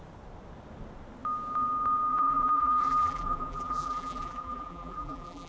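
A single steady high tone, with a faint low hum beneath it, comes in suddenly about one and a half seconds in, swells and then slowly fades.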